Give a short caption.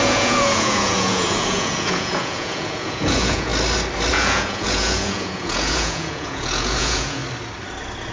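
Oil rig's engine and machinery running loudly.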